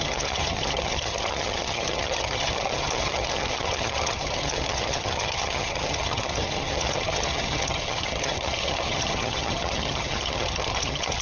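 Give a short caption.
Riding noise from a bike-mounted action camera on a road bicycle: wind on the microphone and tyres rolling on tarmac, with a run of light clicks and rattles. It is the 'funny noise' the rider blames on a broken spoke in the rear wheel.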